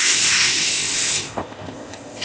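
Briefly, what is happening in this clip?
Air-powered undercoating spray gun applying rubberised coating.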